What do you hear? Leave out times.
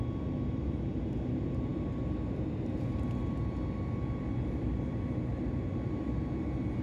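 Jet airliner cabin noise in flight: the engines and airflow make a steady, deep rush, with a faint thin whine that comes and goes.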